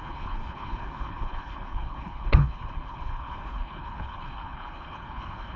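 Steady hiss and low rumble of wind and wet-road noise on a motorcycle rider's camera microphone, with one sharp tap about two seconds in.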